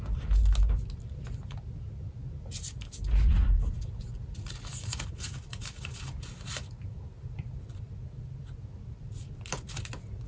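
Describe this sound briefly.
Folded origami paper units handled and slid into one another by hand, rustling and crinkling, with a handful of soft thumps scattered through.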